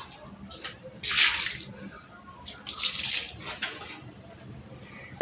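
Water splashed across a scrubbed floor to rinse off homemade bleach, in three short swishes about a second and a half apart, over a steady high chirping of crickets. Near the end a louder voice cuts in suddenly.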